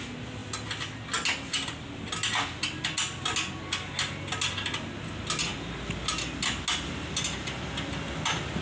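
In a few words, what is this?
hand tools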